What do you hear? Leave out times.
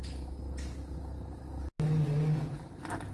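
A spatula stirring and scraping through fish heads and coconut-milk gravy in a non-stick wok.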